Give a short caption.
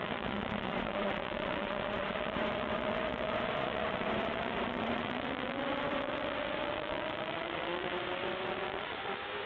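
Sport motorcycle engine running hard at speed under heavy wind rush on the microphone.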